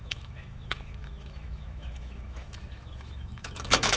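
Scattered soft steps and handling noise over a steady low rumble, then near the end sharp metallic clicks as the push-button door handle of a 1966 GMC pickup is pressed and the door latch releases.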